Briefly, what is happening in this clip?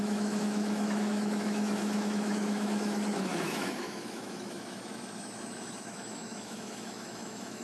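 Truck-mounted borewell drilling rig running: a steady, loud engine drone over the rush of compressed air blowing cuttings up out of the bore.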